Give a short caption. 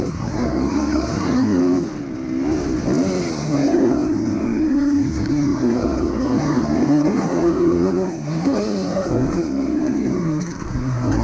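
2019 Suzuki RM-Z250 single-cylinder four-stroke motocross bike under way on a dirt track, its engine revving up and down again and again as the rider opens and rolls off the throttle.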